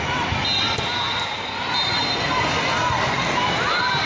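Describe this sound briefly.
Indoor volleyball game sounds in a large, echoing hall: sneakers squeaking on the court, ball contacts and players and spectators calling out.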